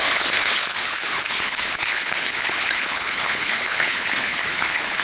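Church congregation applauding: steady clapping that eases slightly near the end.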